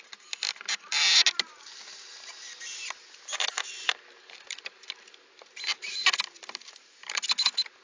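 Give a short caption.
Carpentry handling sounds: short, irregular knocks, clicks and scrapes of timber and tools being worked, with no steady motor run.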